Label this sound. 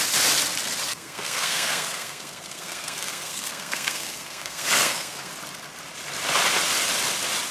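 palm leaves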